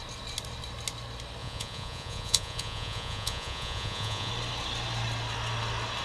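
Coffee beans in a ceramic hand roaster at the start of second crack: a few sharp, scattered cracks over a steady low rumble.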